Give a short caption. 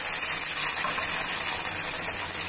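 Marinated chicken hearts deep-frying in hot oil in an aluminium kadai: a loud, steady sizzle and crackle as handfuls of pieces are dropped into the oil.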